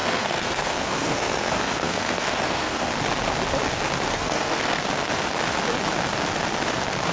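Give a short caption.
Heavy rain falling, a steady, even hiss that never lets up.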